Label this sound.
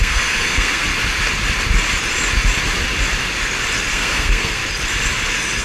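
wind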